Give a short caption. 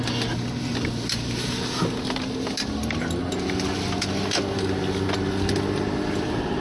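Car engine and road noise heard from inside the cabin while driving.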